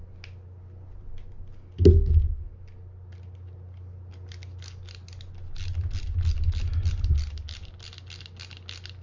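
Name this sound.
screwdriver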